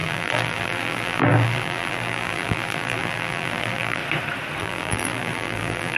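An egg being cracked into a metal kadai of cooked greens: a sharp knock on the metal a little over a second in, then a few light clicks as the shell is pulled apart and the egg drops in. A steady low hiss from the pan runs underneath.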